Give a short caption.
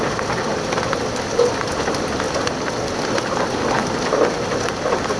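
Heavy rain from a supercell thunderstorm falls steadily, with many sharp drop taps against the window glass.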